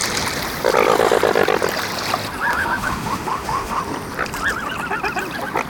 Montereau-Fault-Yonne, France - Swans
On the river Seine, swans come and want to eat me.